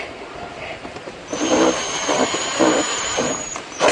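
Cordless drill-driver running for about two seconds, driving a screw down into the plastic air filter housing lid, followed near the end by a brief loud clatter.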